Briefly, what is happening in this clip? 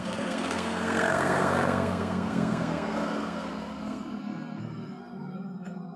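Motor scooter passing on the road.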